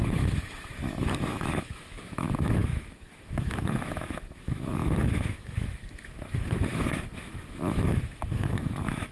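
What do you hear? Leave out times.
Sea kayak paddled hard through choppy water.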